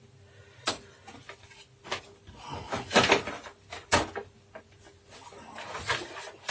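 Plastic vacuum-cleaner housing parts and a rubber seal being handled and pushed into place: several sharp knocks and clicks, then rustling near the end.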